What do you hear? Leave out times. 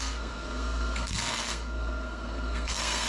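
Arc welder tack-welding an exhaust pipe joint.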